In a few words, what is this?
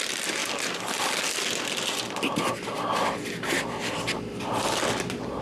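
packaging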